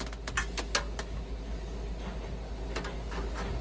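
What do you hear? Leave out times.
Hand torch brazing a copper refrigerant line on a freezer evaporator coil.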